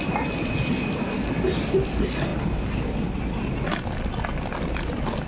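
Airport apron ambience: a steady rush and low rumble, with a few faint scattered clicks.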